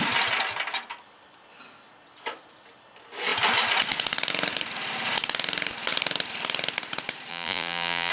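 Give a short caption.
The warm engine of a 1964 Sears Custom 600 garden tractor being started.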